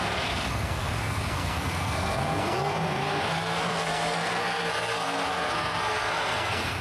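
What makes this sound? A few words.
drag car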